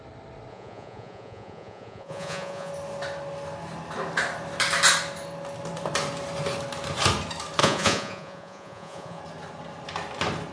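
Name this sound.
exhaust fan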